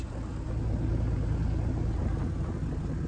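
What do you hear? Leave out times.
Cessna O-1G Bird Dog's Continental O-470 flat-six engine and propeller running at low power, heard from inside the cockpit as the aircraft moves on the grass.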